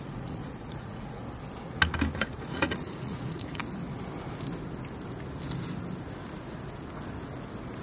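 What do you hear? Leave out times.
Pot of beans and lentils cooking with a steady low bubbling hiss.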